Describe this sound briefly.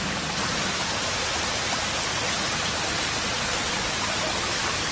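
Small woodland stream running: a faint, steady rush of water, with a few faint ticks.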